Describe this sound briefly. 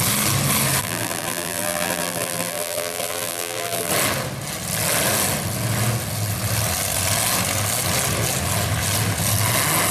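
Several demolition derby cars' engines running hard at once, revving up and down as they drive and ram each other in the dirt, with a couple of brief lulls.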